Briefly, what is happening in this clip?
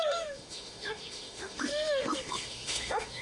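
Farmyard animal calls.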